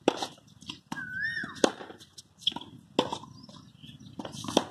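Tennis ball struck by rackets in a baseline rally: a sharp pop about every one and a half seconds, four loud strikes and one fainter one.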